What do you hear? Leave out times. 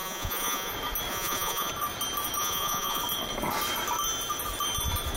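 Cowbells on grazing cattle clinking faintly and irregularly, with short scattered rings.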